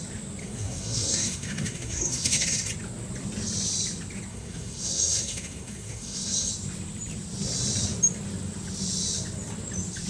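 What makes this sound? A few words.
insects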